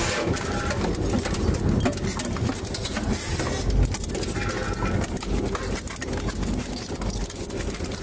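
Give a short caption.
Twin-shaft shredder running, its rotors of cutter discs turning with a steady low machine hum.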